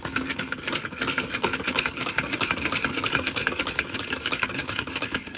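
Plastic mechanism of a toy car wash set clicking rapidly and steadily as it is worked by hand, like a ratchet turning; it stops abruptly near the end.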